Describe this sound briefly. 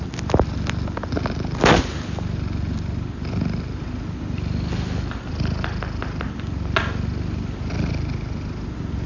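Domestic cat purring steadily, a low continuous rumble.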